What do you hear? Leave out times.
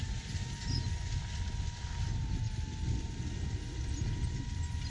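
Tractor pulling a 16-row corn planter through the field.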